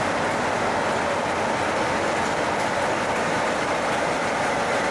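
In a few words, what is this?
train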